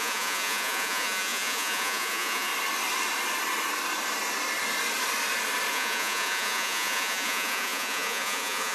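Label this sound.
hair dryer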